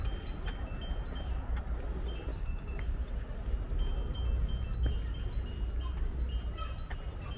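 Wind rumbling on the microphone, with light, high chime-like tinkling: short clear tones at a few pitches repeating through the whole stretch.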